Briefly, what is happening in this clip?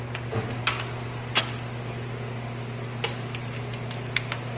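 Scattered sharp metallic clinks and clicks of a socket and torque wrench being handled and fitted onto bolts on a tractor engine's crankcase, about a dozen in all.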